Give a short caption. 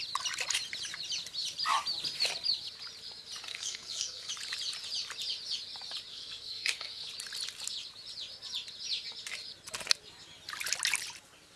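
Village yard ambience of chickens clucking and small birds chirping, with water sloshing and splashing as cut potatoes are washed by hand in a clay bowl.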